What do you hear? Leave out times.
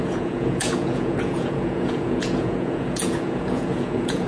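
Raw green apple being chewed.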